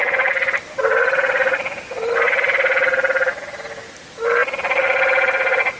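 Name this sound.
tree frog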